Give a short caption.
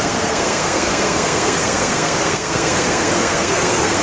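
River rapids rushing over rocks in a gorge: a loud, steady roar of white water.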